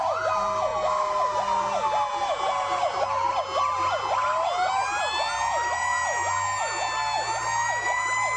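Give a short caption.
Several fire truck sirens sounding at once as the trucks pass: slow wails that fall and rise, overlapping with stretches of fast yelping sweeps.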